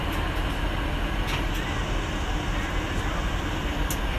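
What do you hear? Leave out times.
Steady airliner cabin noise: an even, low hum and rush of air, with a couple of faint clicks.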